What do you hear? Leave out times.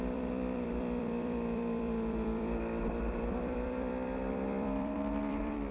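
Triumph Street Triple R 675's inline-three engine through an SP Engineering aftermarket exhaust fitted with baffle wadding, heard onboard at speed.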